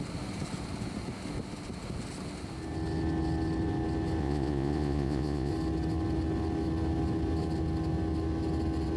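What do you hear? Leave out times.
Steady cabin drone of a Boeing 787 airliner in flight, low and even.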